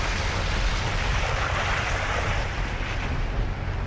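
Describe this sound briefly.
Lada Niva driving along a muddy dirt track: steady engine rumble and tyre noise under heavy wind buffeting on a camera mounted outside the car.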